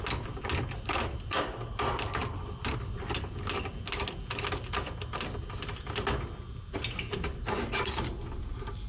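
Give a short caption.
Irregular clicks, taps and knocks of a screwdriver and metal parts on an air-conditioning condenser's sheet-metal control panel as a replacement capacitor is fastened and wired in, over a low steady hum.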